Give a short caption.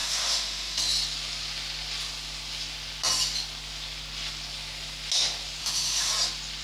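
Okra frying in hot mustard oil in an iron kadhai, sizzling steadily.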